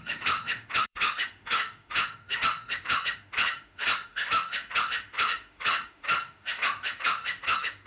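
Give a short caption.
Green junglefowl cackling ('ngekek').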